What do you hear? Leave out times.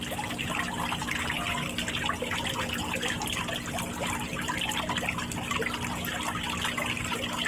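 A crowd of koi splashing and slurping at the water surface as they crowd in with open mouths, a dense crackle of small splashes over steady trickling water, with a low steady hum underneath.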